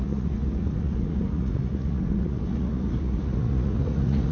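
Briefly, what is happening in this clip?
City street traffic.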